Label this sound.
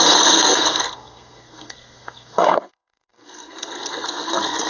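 sewing machine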